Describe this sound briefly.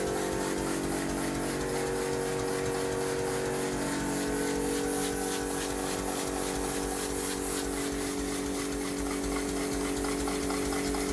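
Homemade steam engine running fast on compressed air at about 8 bar, with a rapid, even chuffing of exhaust and air hiss as it spins a bicycle wheel used as a flywheel.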